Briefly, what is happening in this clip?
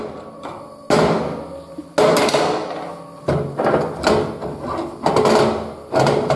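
Steel permanent-mold halves and freshly cast zinc parts clanking and knocking as the mold is opened and the castings are taken out. The sharp knocks come in irregular clusters.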